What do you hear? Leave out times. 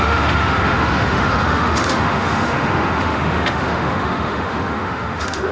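Diesel locomotive engine running as the locomotive moves slowly away.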